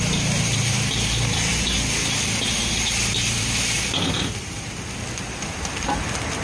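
Fried rice being stir-fried in a large wok: a metal spatula scraping and knocking against the pan at irregular intervals over a steady sizzle. A low rumble underneath drops away a little past halfway.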